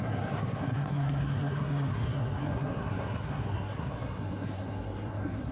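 Steady low hum of a running car engine, easing off slowly.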